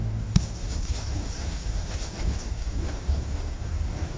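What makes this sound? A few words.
stylus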